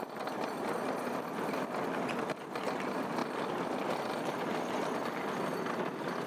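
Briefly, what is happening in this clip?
A 12-inch-gauge ride-on train running along its track: a steady rolling rumble of wheels on rail, broken by a few brief dips.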